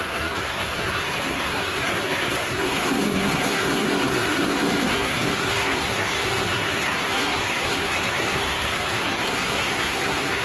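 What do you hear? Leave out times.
H0-scale Märklin model freight trains running past on the layout's track.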